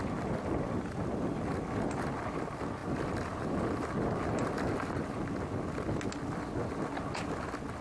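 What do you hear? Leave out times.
Giant Talon 3 hardtail mountain bike being ridden on a dirt trail: steady tyre and ride noise with sharp knocks and rattles now and then, and wind buffeting the microphone.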